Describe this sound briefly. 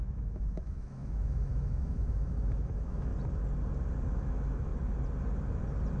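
Car driving on a paved road, heard from inside the cabin.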